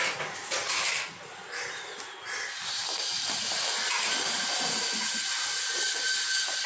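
Soft taps and rustling as cutout fingers are folded down on a laminated activity board, the sharpest taps in the first second or so, then a steady hiss from about three seconds in.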